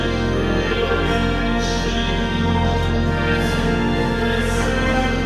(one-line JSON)
{"date": "2010-09-09 17:29:00", "description": "Fragment of a mass in de Cathédrale de Notre Dame (2). Binaural recording.", "latitude": "48.85", "longitude": "2.35", "altitude": "46", "timezone": "Europe/Paris"}